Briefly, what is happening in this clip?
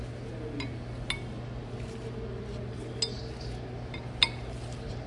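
Steel open-end wrench clinking against a brass-ended threaded connector as it is tightened into the pump housing: a few sharp, separate metal clicks.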